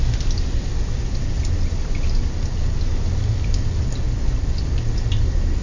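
Spinach fritter frying in hot oil in a skillet: scattered light crackles and pops from the oil over a low, steady rumble.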